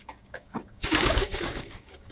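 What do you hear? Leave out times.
Domestic pigeons cooing softly on their perches, with several louder rustles and scuffles scattered through.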